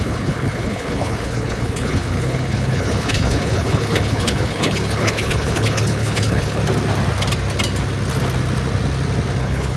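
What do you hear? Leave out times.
An engine running steadily at an even speed.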